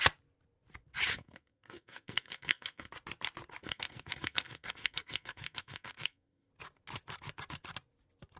Metal Tool Clamp Sliding
Operating a sliding metal clamp.
slide, clamp, tools, industrial, mechanical, metal, tool, clamps, slides